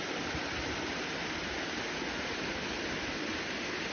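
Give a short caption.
A small waterfall and stream cascading over rocks: a steady rushing of water.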